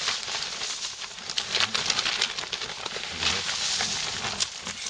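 Crinkling of a plastic bag and rustling of dry dead leaves and straw being handled, as a continuous run of crackles.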